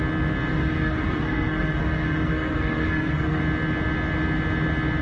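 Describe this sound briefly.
Steady cabin drone of an Airbus A320 in its climb after takeoff: IAE V2500 turbofan engine noise and airflow, with several steady humming tones.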